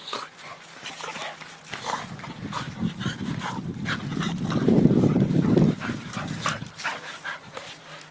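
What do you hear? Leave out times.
Two dogs play-fighting, an Alapaha blue blood bulldog and a blue Staffy: quick scuffling and short vocal sounds.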